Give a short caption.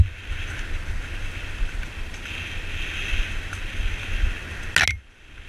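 Mountain bike running fast down a dirt forest trail.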